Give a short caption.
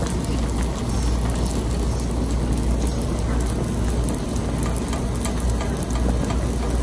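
Pork stew's soy-sauce braising liquid bubbling at a steady boil in the pan, a low continuous sound with many faint small pops.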